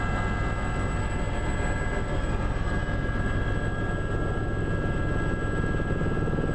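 Aérospatiale Gazelle helicopter in flight: the main rotor blades beat steadily and fast, with steady high whines running over them.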